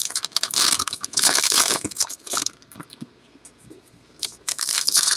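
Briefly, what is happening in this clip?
2012 Panini Prizm Baseball foil packs being ripped open one after another.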